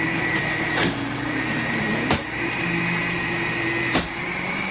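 Hamilton Beach centrifugal juicer running with a steady motor whine as carrot pieces are pressed down its feed chute. Three sharp knocks come about a second, two seconds and four seconds in.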